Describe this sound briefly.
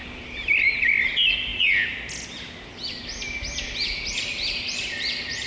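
Small birds chirping and twittering.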